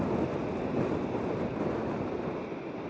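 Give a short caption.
Boeing 737 jet engines at takeoff thrust during the takeoff roll and lift-off, heard from across the airfield as a steady rushing rumble.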